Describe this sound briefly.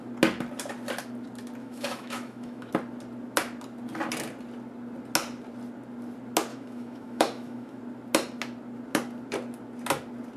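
Plastic snap clips of an HP DV3000 laptop's LCD bezel clicking and popping as fingers pry along its edge, with plastic panel parts knocking on the hard work surface.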